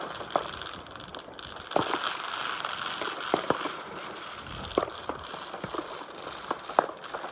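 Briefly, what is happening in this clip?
Distant fireworks going off across town: scattered, irregular bangs and pops, some louder than others, over a steady background hiss.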